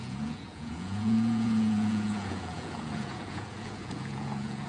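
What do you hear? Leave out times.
Diesel engines of heavy tipper trucks labouring in low gear through deep mud, the engine note rising and falling as they rev.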